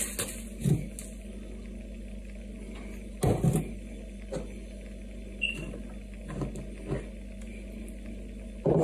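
Scattered light knocks and clinks from kitchenware being handled on a counter: a metal spoon in a ceramic bowl and a glass of flour picked up and tipped in. The loudest knocks come about three and a half seconds in and just before the end, over a faint steady hum.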